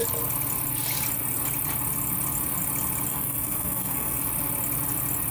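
Electric potter's wheel running with a steady low motor hum, with a couple of faint clicks in the first second.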